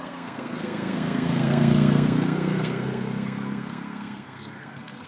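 A motor vehicle passing by: its engine sound swells to a peak about two seconds in, then fades away over the next two seconds.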